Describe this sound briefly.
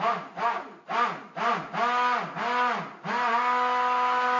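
Hand-held stick blender pulsed in quick bursts in a bowl of cold process soap batter (lye solution mixed into oils).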